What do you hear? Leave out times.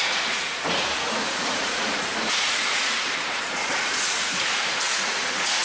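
Ice hockey play up close: skate blades scraping and carving the ice.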